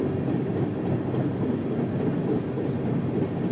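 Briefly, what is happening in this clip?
A moving freight train heard from on board, out on a car's open end platform. The wheels and running gear on the rails make a loud, steady rumble and rattle, with scattered clicks from the track.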